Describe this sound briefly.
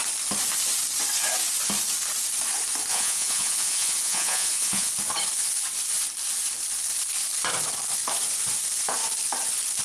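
Fried rice with mixed vegetables sizzling in a hot nonstick pan while a spatula stirs and tosses it. Frequent short scrapes and clicks of the spatula against the pan run over the steady sizzle.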